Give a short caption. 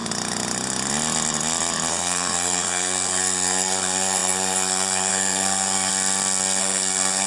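Radio-controlled model biplane's 50 cc gasoline engine running.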